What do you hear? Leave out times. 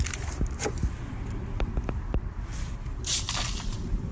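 Close handling noise at a plastic bucket of fish food pellets: scattered light clicks and scrapes over a low steady hum.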